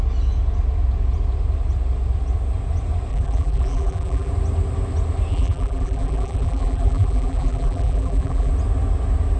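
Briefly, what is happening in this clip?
Diesel-electric freight locomotives hauling a cattle train approach slowly and run up past the platform, giving a steady low engine rumble with a droning hum.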